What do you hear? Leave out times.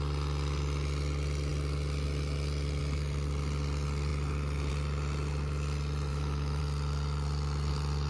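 Diesel tractor engines of a Swaraj 855 and a New Holland 3630 running hard under heavy pulling load in a tractor tug-of-war, a steady loud drone.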